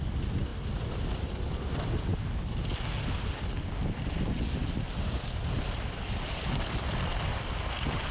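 Wind buffeting the microphone of a camera carried by a skier moving downhill, a steady low rumble. Under it is a hiss of skis sliding and carving over packed, groomed snow, which grows stronger about three seconds in.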